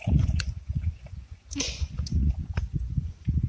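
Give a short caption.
Liquid spray solution pouring and dripping into a plastic knapsack sprayer tank through its mesh strainer, with a few light knocks of handling.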